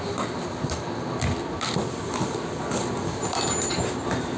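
Scattered light clicks and taps of small plastic slime tubs and plastic tools being handled and set down on a paper board, with a few sharper knocks.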